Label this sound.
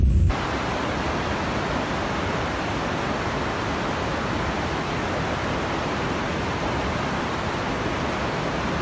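hiss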